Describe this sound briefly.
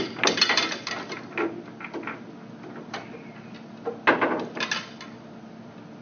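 Pool balls clacking against each other and the rack as they are gathered and racked for the next game of nine-ball.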